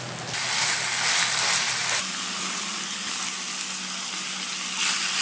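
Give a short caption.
Fried rice ingredients sizzling in a frying pan on a hot plate.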